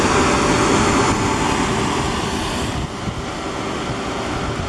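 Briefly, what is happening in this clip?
Southern Class 377 electric multiple unit pulling into the platform.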